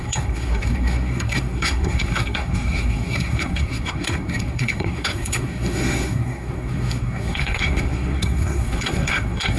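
Scattered, irregular metallic clicks and clinks of a socket on an extension and loose 13 mm bolts being worked out and handled, over a low steady hum.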